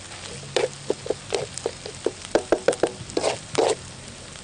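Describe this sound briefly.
A spatula scrapes and knocks against a metal wok in quick, irregular strokes as frog meat with spice paste is stir-fried.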